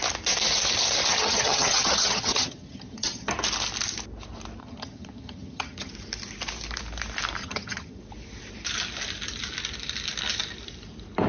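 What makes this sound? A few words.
paper wrap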